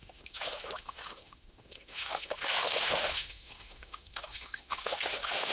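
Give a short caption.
Water sloshing and splashing as a mesh keep net full of fish is hauled by its rope through shallow water and out onto the bank.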